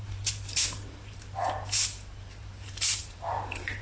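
Pump-spray bottle of Dylusions Shimmer Spray spritzing ink mist onto paper in about four short, separate hisses.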